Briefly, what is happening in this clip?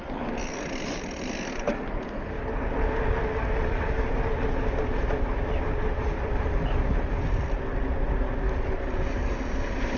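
Mountain bike riding noise: tyres rolling with a steady hum, and wind rumbling on the handlebar camera's microphone.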